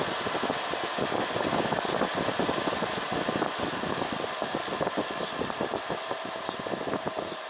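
Zero Breeze Mark 2 portable air conditioner running, a steady mechanical noise laced with dense irregular crackling, slowly fading out near the end.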